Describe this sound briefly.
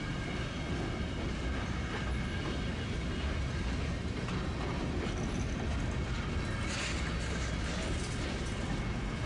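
Railroad cars rolling past, the wheels clicking over rail joints in a continuous rumble.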